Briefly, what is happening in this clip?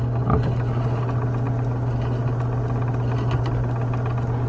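Magpie Daedalus electric spinning wheel running with its flyer whirling: a faint steady mechanical running sound with scattered light ticks.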